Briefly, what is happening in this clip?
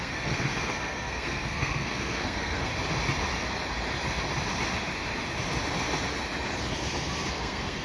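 Freight cars of a CN mixed freight rolling past, a steady rumble of steel wheels on rail.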